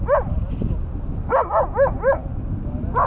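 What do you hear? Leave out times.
Dog barking: about ten short, sharp barks in clusters.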